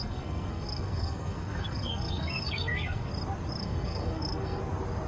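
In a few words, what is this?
cricket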